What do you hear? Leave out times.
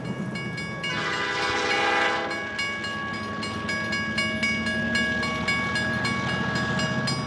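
Diesel locomotive air horn blowing the grade-crossing signal, long, long, short, long, over the rumble of the engine. Afterwards the train rolls past with wheel noise and clicking over the rail joints.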